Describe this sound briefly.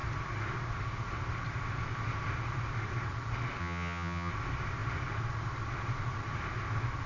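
Bicycle riding steadily along a paved asphalt path: an even rumble of tyres rolling and wind on the bike-mounted camera's microphone, with a faint steady high whine underneath.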